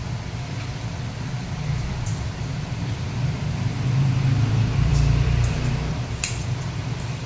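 Steady low rumble that swells about three and a half seconds in and eases off after six, with a few crisp snips of hair-cutting scissors through wet hair.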